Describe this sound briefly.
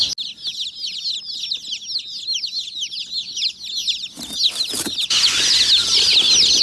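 Many baby chicks peeping: a dense chorus of short, high, downward cheeps.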